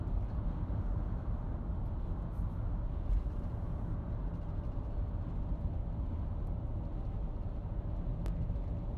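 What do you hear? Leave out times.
Steady low rumble of a car at highway speed heard from inside the cabin: tyre and engine noise with a faint steady hum.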